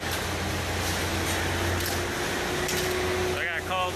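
Concrete pump running: a steady low drone with a steady hum over it.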